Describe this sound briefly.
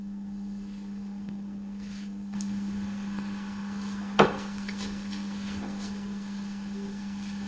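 A wooden interior door being handled.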